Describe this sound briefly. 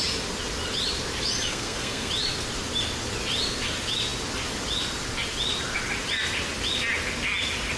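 Many birds chirping in a busy chorus of short, quick, high calls that overlap one another.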